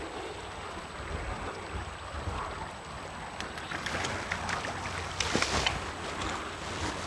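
Hooked rainbow trout splashing and thrashing at the water's surface as it is drawn towards a landing net, in a cluster of sharp splashes starting about three and a half seconds in and heaviest near the middle, over a steady hiss.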